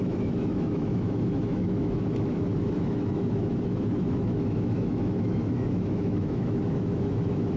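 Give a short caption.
Steady cabin noise inside a Boeing 737-800 in flight on approach with flaps extended: its CFM56-7B turbofan engines running, heard as a loud, even low drone with a few constant hum tones.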